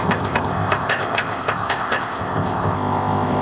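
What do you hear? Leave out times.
Hammer blows on the 2016 Dodge Journey's lower control-arm ball joint, being knocked loose from the steering knuckle without a separator tool.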